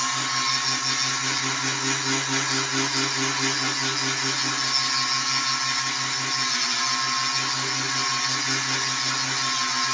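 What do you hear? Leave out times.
Mini wood lathe's small 150-watt motor running steadily with a high whine over a low hum, while a hand chisel cuts the spinning wooden workpiece with a scraping hiss.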